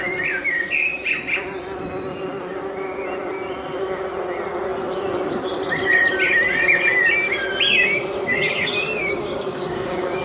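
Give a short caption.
Honeybees foraging in laburnum blossom make a steady busy drone, while a Eurasian blackbird sings above in about four separate warbling phrases with pauses between them.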